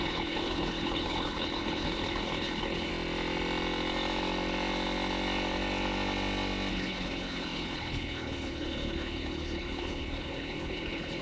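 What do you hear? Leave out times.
Yamaha XT250's single-cylinder four-stroke engine running steadily under way.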